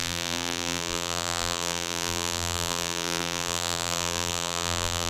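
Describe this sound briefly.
Giraffe Tools Grandfalls electric pressure washer blasting a water jet through a 25° green nozzle onto a concrete driveway: a loud, steady hiss with a low hum underneath. It cuts in sharply and cuts out sharply.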